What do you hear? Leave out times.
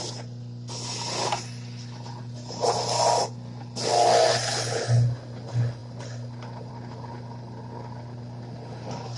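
A Champion masticating juicer running with a steady motor hum, grinding vegetables in repeated loud bursts as they are pushed down the feed chute with the plunger.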